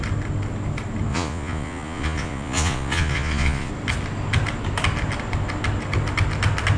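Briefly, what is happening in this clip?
Computer keyboard keys being pressed in quick, irregular runs of clicks, over a low steady electrical hum.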